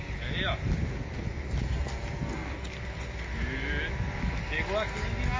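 Weaned calves bawling, a few separate calls a second or so apart.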